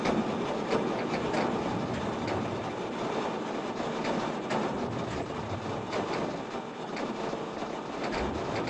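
Sonified earthquake record of seven years of seismicity around Japan: a steady noise dotted with many short, sharp pops, each pop an earthquake turned into sound.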